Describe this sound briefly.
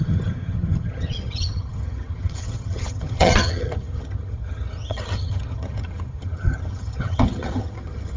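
Hands handling scrap items and hand tools in a pile of junk: scattered sharp clicks and knocks.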